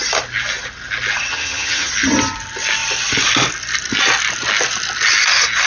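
Fingertech Viper kit battlebot's electric drive motors whirring, with irregular scrapes and knocks as it shoves against another small robot on a hard floor.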